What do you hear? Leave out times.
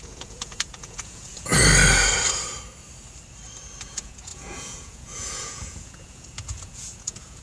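Metal clicking and scraping of a screwdriver working at the stuck flat-headed screw inside a Makita drill's quick-release chuck, the screw refusing to come out.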